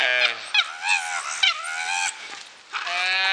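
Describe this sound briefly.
Gaur calf bleating in distress while under attack by dholes.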